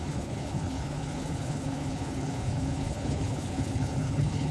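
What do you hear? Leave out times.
Train running, heard from inside the driver's cab.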